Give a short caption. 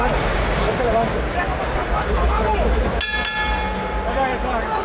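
Steady hubbub of a large arena crowd.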